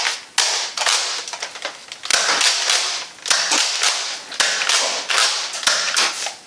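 Sharp plastic clacks from a Nerf Modulus Mediator blaster being handled and its mechanism worked, about ten clacks irregularly spaced, each with a short rattling tail.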